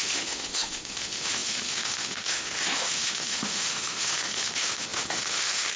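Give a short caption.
Plastic bubble-wrap mailer crinkling and crackling continuously as it is handled and worked open by hand, with a cardboard box inside.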